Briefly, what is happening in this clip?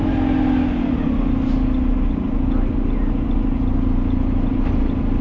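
Side-load garbage truck's engine running steadily as the truck drives.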